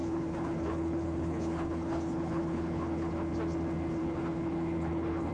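Boeing 737-800's CFM56 turbofan engines heard inside the passenger cabin in flight: a loud, steady drone with an even humming tone running through it.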